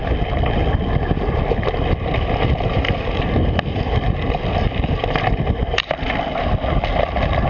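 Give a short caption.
Mountain bike ridden fast down a dirt singletrack, heard from a camera mounted on the bike: a steady loud rumble of tyres and frame on rough ground, mixed with wind on the microphone, and sharp knocks over bumps here and there.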